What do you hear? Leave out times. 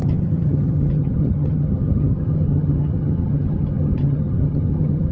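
Steady low roar of an airliner's engines and rushing air heard inside the passenger cabin as the plane climbs after takeoff, with a faint steady hum and scattered small clicks.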